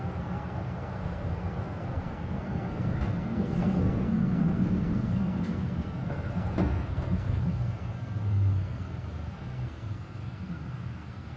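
Moderus Beta MF24AC tram running along the track, heard from inside the passenger saloon: a steady rumble of wheels on rails with a low drive hum, and a single sharp knock about six seconds in. It gets a little quieter near the end.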